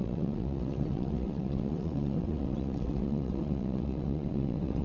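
Airbus A320 taxiing with its jet engines at idle, heard inside the cabin: a steady low rumble with a constant hum.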